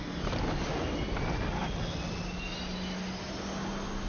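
Fighter jet engine spooling up: several rising turbine whines over a steady rush and a low hum, with a couple of short knocks in the first two seconds.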